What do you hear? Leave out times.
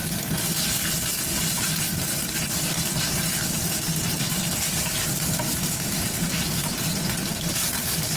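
Cubed pork ribs sizzling in hot oil in a nonstick frying pan.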